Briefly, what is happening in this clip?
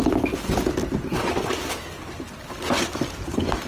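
A large cardboard shipping box and its packing being pulled open and handled: irregular knocks, scrapes and rustles of cardboard.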